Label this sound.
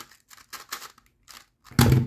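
puzzle cube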